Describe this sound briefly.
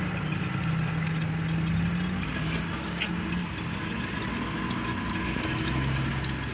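R134a refrigerant venting from a car's AC system through the manifold gauge's discharge hose into a water-filled bottle: a steady low bubbling drone with a hiss, the system nearly emptied.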